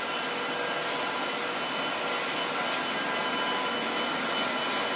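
Double-deck TGV high-speed train rolling slowly past in a station: a steady whir from the power car's blowers and traction equipment with a few humming tones. Light clicks of wheels on the rails come in during the second half.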